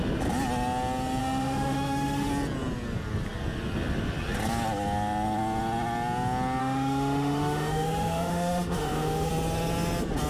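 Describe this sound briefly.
TM SMR 125 supermoto engine with an HGS exhaust, accelerating hard and shifting up through the gears. The pitch climbs in each gear and breaks at each shift.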